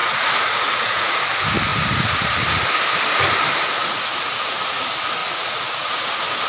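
Steady hiss of light rain falling on garden plants and leaves, with a faint steady tone underneath and a brief low rumble about one and a half seconds in.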